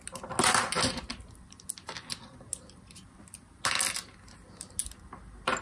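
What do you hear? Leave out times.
Scattered small metallic clicks and taps as a brass Lockwood padlock is taken apart: tiny brass lock pins and springs handled in a parts tray and a slim tool working in the lock cylinder.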